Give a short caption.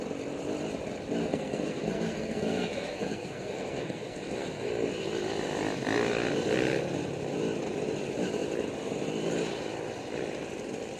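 Dirt bike engine heard from the rider's seat, revving up and dropping back again and again as the bike is ridden over rough, muddy trail.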